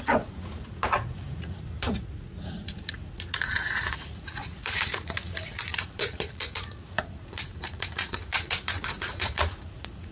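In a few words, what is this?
slime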